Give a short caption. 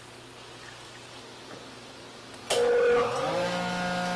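Steady motor hum from workshop machinery.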